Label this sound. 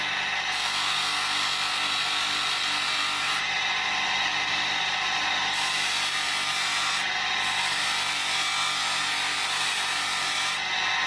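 polishing wheel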